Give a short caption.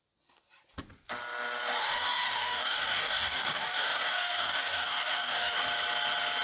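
Power drill with a mixing paddle stirring plaster into water in a plastic bowl.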